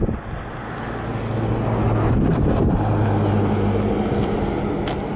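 A motor vehicle's engine running nearby, a steady low hum that swells over the first two or three seconds and then slowly eases off.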